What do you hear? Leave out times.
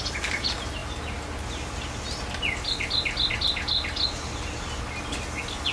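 Small songbirds chirping and trilling in short repeated phrases over a steady low hum, with a few sharp clicks now and then.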